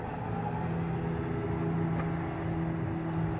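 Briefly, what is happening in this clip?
Motorboat engine running steadily, a low even hum with a few higher overtones.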